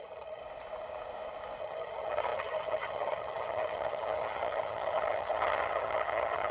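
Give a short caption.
Hand-held hair dryer running at a steady whine with rushing air, blowing wet acrylic pouring paint across a canvas.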